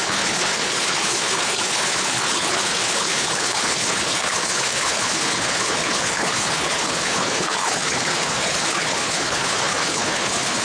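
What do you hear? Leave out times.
Small rocky creek running over boulders into a swirling pool: a steady rush of flowing water, with a few brief plinks now and then.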